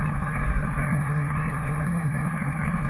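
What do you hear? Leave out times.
Motorcycle engine running steadily while riding, heard close up from a camera mounted on the bike.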